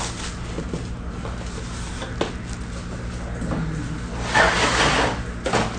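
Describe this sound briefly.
A cardboard trading-card hobby box being handled and opened by hand.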